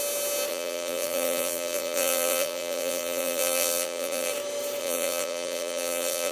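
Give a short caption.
AC TIG welding arc on aluminum from an Everlast 325EXT welder: a steady high-pitched buzz with a hiss that swells now and then as the filler rod is fed into the puddle.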